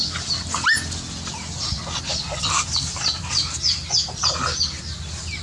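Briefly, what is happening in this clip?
Puppies playing with a person and their mother, making small dog sounds.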